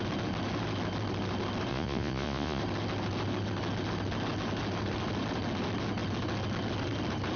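Nostalgia funny car's nitro-burning V8 idling, the loud, steady cackle of a nitromethane-fuelled engine through open zoomie headers.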